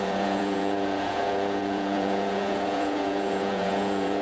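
Steady drone of a propeller aircraft's engine heard from inside the cabin, holding one even pitch throughout.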